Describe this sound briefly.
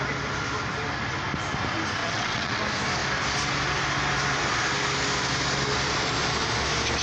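A passenger train passing close by a station platform.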